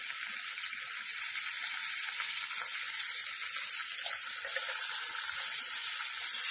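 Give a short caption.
Bacon rashers frying in a metal mess tin on a small gas canister stove: a steady sizzle that grows a little louder as more rashers go into the tin.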